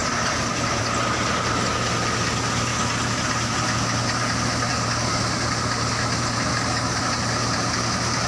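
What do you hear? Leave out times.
Belt-driven threshing machine running steadily under load while threshing crop, powered by a tractor engine: a constant low hum with a steady high whine over it.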